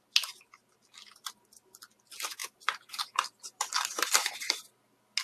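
Origami paper being folded and creased by hand: a string of short, crisp paper crackles and scrapes, busiest in the middle.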